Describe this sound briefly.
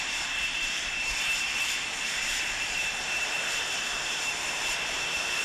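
CF-18 Hornet fighters taxiing, their twin jet engines running at low power: a steady jet rush with a high, unchanging turbine whistle.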